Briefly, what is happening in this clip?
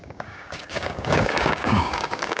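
Paper and plastic packaging crinkling and rustling, with a few light knocks, as kit parts are packed back into their box by hand.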